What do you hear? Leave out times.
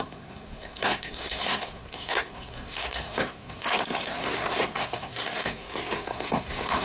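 Scissors working through the packaging on a hockey shooting pad, with crinkling, scraping and tearing of the wrap in irregular strokes.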